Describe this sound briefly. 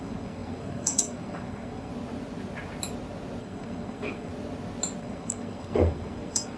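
Computer mouse buttons clicking, about half a dozen short sharp clicks, some in quick pairs, over faint room hiss.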